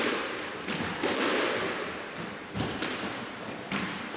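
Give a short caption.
A squash rally.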